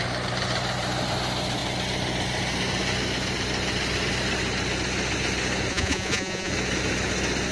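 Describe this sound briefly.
Tractor-powered wheat thresher running steadily as wheat is fed into it, over the tractor's diesel engine holding a steady speed.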